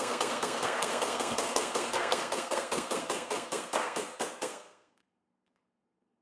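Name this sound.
airsoft pistol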